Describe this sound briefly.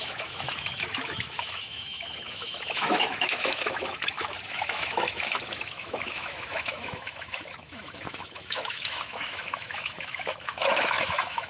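Live pond fish thrashing in a crowded net in shallow water.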